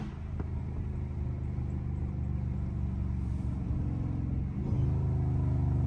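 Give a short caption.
Straight-piped Dodge Charger Scat Pack's 392 Hemi V8 droning steadily at cruise, heard from the driver's seat. Four short, loud bursts of throttle break in.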